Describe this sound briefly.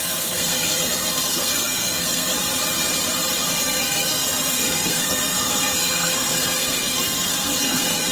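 CK6160Q CNC wheel-repair lathe running, its spindle turning an alloy wheel while the turret tool machines it: a steady mechanical hum and hiss with a steady tone.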